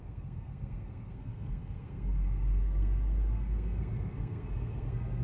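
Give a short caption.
Road noise of a moving car heard from inside the cabin: a steady rush over a heavy low rumble.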